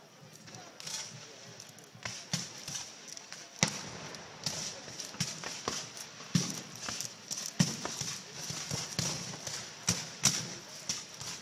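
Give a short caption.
Black-powder muskets firing blanks in a scattered, irregular popping.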